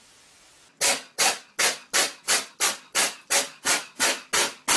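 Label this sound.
steam locomotive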